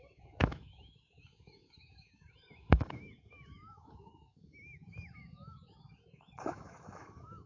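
Small birds chirping and calling over a quiet rural riverbank. Two sharp knocks cut through, about half a second in and about three seconds in, and a brief rushing hiss comes near the end.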